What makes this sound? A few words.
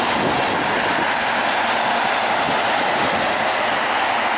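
jet airliner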